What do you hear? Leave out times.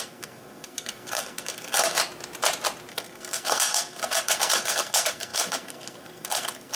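FII 3x3 speed cube, lubricated with shock oil, turned rapidly one-handed: a fast, dense run of plastic clicks and clacks from the layers during a solve.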